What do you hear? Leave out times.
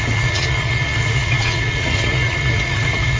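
Miniature juice-pressing machine running steadily with a constant hum while juice trickles from its spouts into small buckets; a few soft knocks as fruit goes into its hopper.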